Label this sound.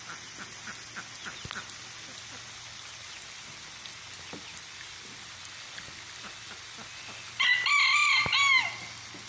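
rooster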